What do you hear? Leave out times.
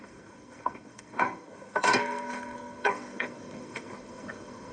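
Oil filter being worked loose by hand and tool under a motorcycle: a string of irregular metal clicks and knocks.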